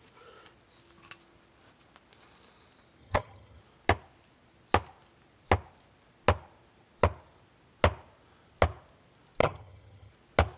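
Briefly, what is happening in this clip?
Wooden maul with a bark-covered log head striking the top of a wooden stake, driving it into the ground.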